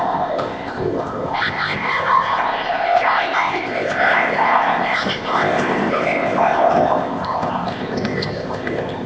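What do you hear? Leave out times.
Basketball bouncing on a hardwood gym floor.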